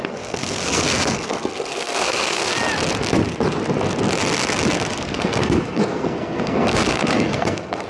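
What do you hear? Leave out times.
Many fireworks and firecrackers going off across a city: an irregular run of sharp bangs over constant crackling, with a few short whistles.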